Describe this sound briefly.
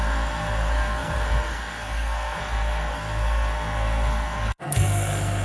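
Small airbrush compressors running in turn.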